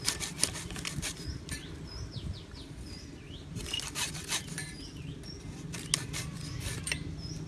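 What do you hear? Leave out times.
Hacksaw cutting through a blue PVC pipe in steady back-and-forth strokes.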